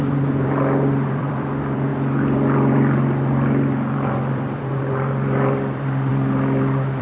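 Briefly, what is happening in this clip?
Rockwell Commander 114B light aircraft flying overhead, its six-cylinder Lycoming piston engine and propeller giving a steady low drone.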